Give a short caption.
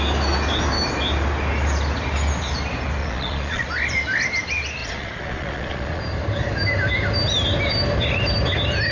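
Songbirds chirping.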